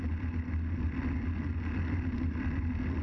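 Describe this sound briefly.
Steady wind noise buffeting the microphone of a bicycle-mounted action camera, over the low rumble of road-bike tyres rolling on asphalt.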